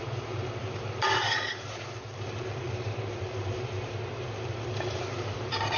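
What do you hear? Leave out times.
Metal spoon clanking against a pot a few times as fried chicken pieces are lifted out.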